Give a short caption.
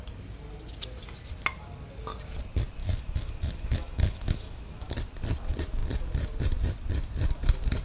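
Carving knife shaving and scraping hard black locust (Robinia) wood: a few scattered cuts.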